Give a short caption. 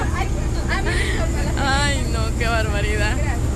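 Inside a moving bus: a steady low engine and road rumble, with passengers' voices talking over it.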